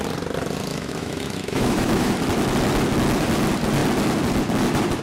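A fireworks barrage: a dense, continuous run of bangs and crackle that gets louder about one and a half seconds in.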